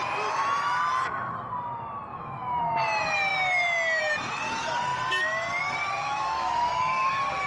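Several sirens on fire engines and police vehicles wailing at once, each pitch slowly rising and falling so that they cross and overlap.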